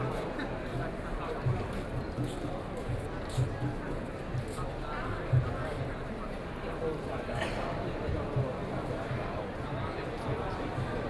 Student activism, students occupied the Legislative Yuan（Occupied Parliament）